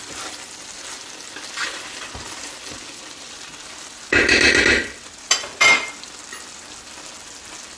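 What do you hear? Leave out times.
Bulgur pilaf sizzling softly in a pot as it is stirred with a wooden spoon.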